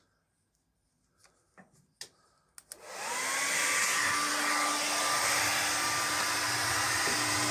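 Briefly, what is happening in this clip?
A few knocks and clicks.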